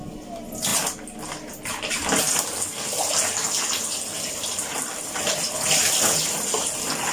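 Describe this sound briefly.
Water running and splashing as wet hair is rinsed under it.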